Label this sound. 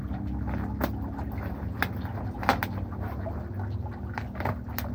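scissors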